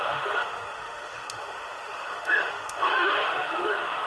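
CB radio receiver hiss and static in AM while the channel is being changed across the 27 MHz band, with faint, unreadable signals swelling up briefly about two and a half seconds in and again at three seconds.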